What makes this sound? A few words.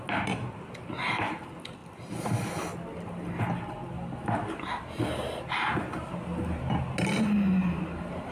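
cutlery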